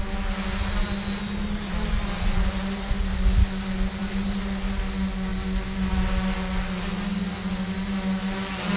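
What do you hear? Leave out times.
Quadcopter's electric motors and propellers buzzing steadily as it flies in and hovers low, slowly getting louder as it nears.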